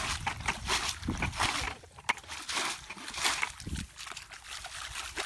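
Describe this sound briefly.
Muddy water splashing and pouring as a plastic bucket is scooped through a shallow ditch and emptied onto the bank, bailing the ditch out, with feet sloshing through the mud. The splashing comes in irregular bursts and eases for a moment mid-way.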